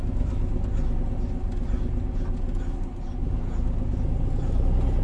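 Liebherr LTM 1055-3.1 mobile crane driving on a road test after a clutch replacement: its diesel engine and drivetrain give a steady low rumble heard from inside the cab, mixed with road rumble from a rough road. A single sharp click comes right at the start.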